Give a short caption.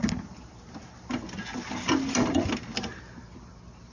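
Aerosol can of starting fluid being worked at the engine bay of a Land Cruiser that cranks but won't start.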